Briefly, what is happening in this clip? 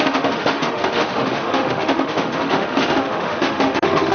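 Driving-range ball-handling machinery running: many golf balls clatter and rattle through a ball washer and down metal chutes and rails in a continuous dense clatter.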